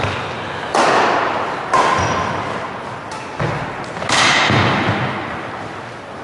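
Badminton rackets striking a shuttlecock during a rally: several sharp hits about a second apart, each ringing out in the gymnasium's echo, the first and fourth loudest.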